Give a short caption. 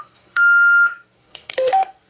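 Key beeps from a TYT TH-7800 mobile radio as a frequency is punched in digit by digit: short clicks, each with a beep of varying pitch.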